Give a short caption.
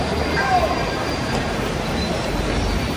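Street ambience: faint voices of passers-by over a steady low rumble.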